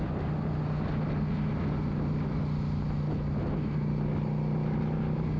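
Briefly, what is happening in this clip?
The air-cooled V-twin of a 2016 Yamaha V Star 650 Custom running steadily at cruising speed.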